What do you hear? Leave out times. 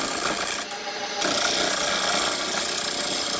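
A wood lathe spinning a dry bowl blank, believed to be carrot wood, while a hand-held turning tool cuts it, giving a continuous rough cutting noise. The cut stops for a moment several times as the tool is lifted from the wood.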